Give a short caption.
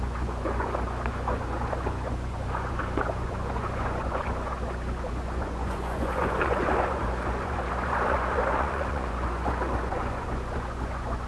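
Wind rumbling on the microphone over sea waves washing against the shore rocks.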